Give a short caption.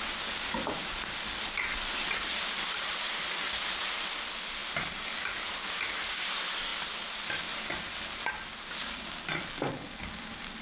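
Shrimps and cuttlefish sizzling in a large wok as they are stir-fried, with the metal spatula scraping and clicking against the wok now and then.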